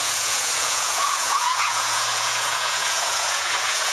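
Car drifting on tarmac: the engine is held at high revs while the spinning rear tyres give a steady loud hiss and scrub, with a brief tyre squeal about a second in.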